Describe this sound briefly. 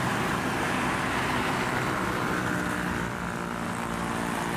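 Busy road traffic of motorcycles, scooters and cars passing close by: a steady road noise, with the engine hum of single vehicles swelling and fading as they go past.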